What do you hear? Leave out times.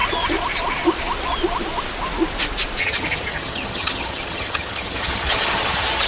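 Insect background ambience: a steady high buzz with a string of faint chirps and scattered soft clicks.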